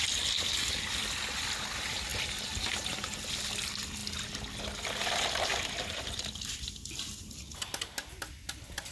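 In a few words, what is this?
pouring water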